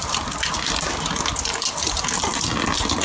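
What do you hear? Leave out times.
Water from a garden hose nozzle spraying in a thin stream, with scattered drips and splashes landing on the swing and grass.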